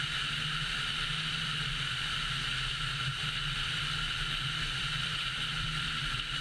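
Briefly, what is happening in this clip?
Car driving at highway speed: a steady rush of wind and road noise over a low, even engine drone.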